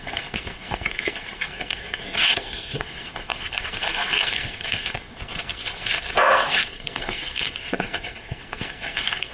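Handling noise from opening a trading-card box: plastic wrap and cardboard crinkling and rustling, scissors snipping, and card packs tapped down on a wooden table, in scattered faint crinkles and taps with a louder rustle about six and a half seconds in.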